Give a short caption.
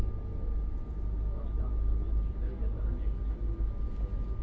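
Steady low rumble of a moving road vehicle heard from inside, with a thin steady high tone above it and people talking indistinctly.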